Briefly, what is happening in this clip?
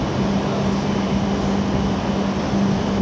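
A 683-series electric limited express train rolling slowly into an elevated station as it arrives, a steady rumbling noise over a constant low hum.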